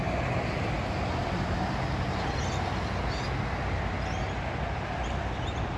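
City buses running at a bus interchange: a steady engine hum mixed with road traffic noise. A few short, faint high chirps come in over the second half.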